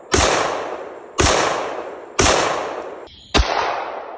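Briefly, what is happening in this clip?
Pistol gunshots, each with a short echo.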